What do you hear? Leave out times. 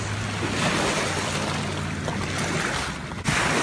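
Small lake waves splashing against rocks and a gravel shore, with a low rumble underneath.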